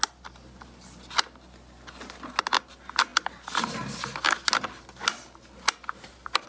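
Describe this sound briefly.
Irregular sharp plastic clicks and handling clatter, with some rubbing, as the side cover and red bar-tightening knob of an electric Craftsman chainsaw are pressed on and turned by hand.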